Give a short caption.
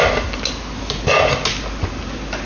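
Chef's knife slicing raw squid into rings on a wooden cutting board: short runs of quick cuts.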